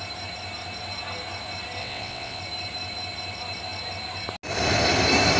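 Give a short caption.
Passenger train at a station platform.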